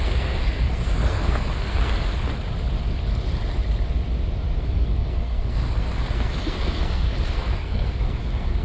淡水區文化里, New Taipei City, Taiwan - Small pier
Small pier, Sound tide